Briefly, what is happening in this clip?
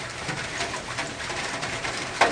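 Rain on a tin roof: a steady patter with irregular sharper drips and knocks striking the metal. A bird calls at times under the rain.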